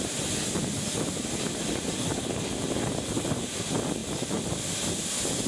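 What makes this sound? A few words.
steam train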